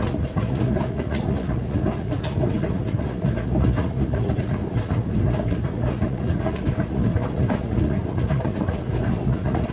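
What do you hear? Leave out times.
Brandt 422 washing machine running a wash, the motor turning the drum with a steady hum as the laundry tumbles, with scattered sharp clicks.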